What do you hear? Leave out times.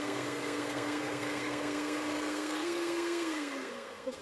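Kenwood electric hand mixer running steadily, its beaters creaming butter and icing sugar in a glass bowl.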